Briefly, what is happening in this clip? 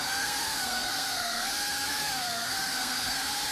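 FPV drone's electric motors and propellers whining loudly and steadily, heard from the drone's own onboard camera.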